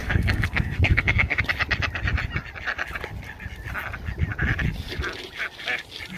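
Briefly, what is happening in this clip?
A flock of Canada geese, goslings and mallard ducks calling as they graze: goose honks and duck quacks over many short clicks.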